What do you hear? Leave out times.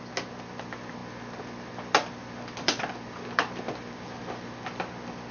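Sharp plastic clicks, about seven at irregular intervals, as the laptop screen's plastic bezel trim is pressed and snapped into place around the display.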